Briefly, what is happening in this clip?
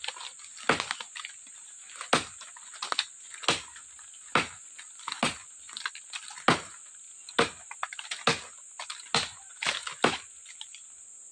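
A short, heavy parang (machete) chopping into the wood of a tree trunk.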